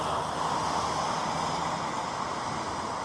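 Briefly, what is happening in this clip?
Jet engines of an Airbus A330 on short final and touching down.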